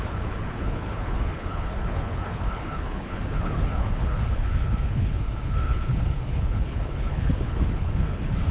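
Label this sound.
wind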